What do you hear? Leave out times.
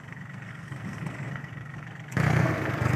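Yanmar FX265 tractor's diesel engine running steadily.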